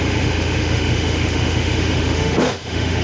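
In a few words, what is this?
loader engine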